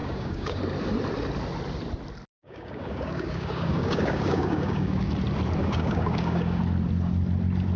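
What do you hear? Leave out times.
Wind on the microphone over lake water lapping at a rocky shore.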